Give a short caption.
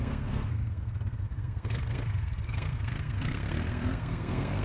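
Kawasaki Mule Pro-MX engine running low and steady in four-wheel low, heard from the driver's seat.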